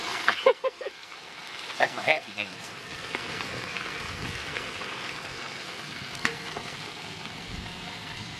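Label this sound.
frying oil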